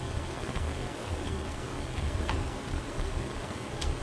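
A few faint, irregularly spaced clicks over a steady low rumble of room noise.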